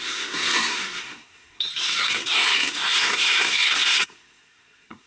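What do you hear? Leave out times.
A chipboard tabletop being handled on a steel frame: long rough scraping and rubbing of board against metal.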